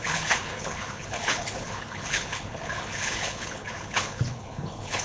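Watercress being rinsed by hand in water: soft, irregular sloshing and splashing as the leaves are swished and rubbed clean.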